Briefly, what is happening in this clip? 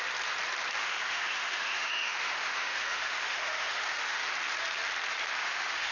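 Audience applauding steadily.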